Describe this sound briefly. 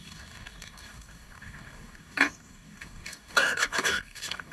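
Small metal camp pot and cup handled at a campfire.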